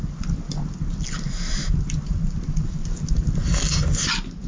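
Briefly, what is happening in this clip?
Close-up eating sounds: chewing and biting, with many small clicks and knocks.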